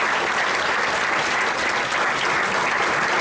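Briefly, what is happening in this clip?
Audience of seated guests applauding, a steady dense clapping.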